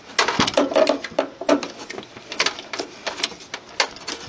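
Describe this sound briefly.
Hand-tool work on a gas water heater's burner access panel.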